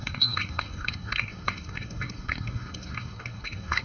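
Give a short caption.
A cat lapping chicken broth from a steel bowl.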